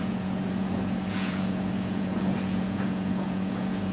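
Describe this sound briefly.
Steady low motor-like hum with scattered knocks, clicks and crinkles as a plastic portable pool is handled and put together.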